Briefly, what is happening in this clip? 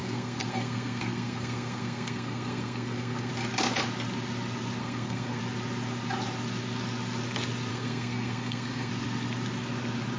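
Onion, egg and chicken sizzling steadily in a nonstick frying pan over a steady low hum.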